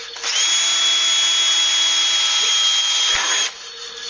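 Makita cordless drill running at a steady high whine for about three seconds while drilling a pilot hole through a thin steel wall batten, then stopping suddenly near the end.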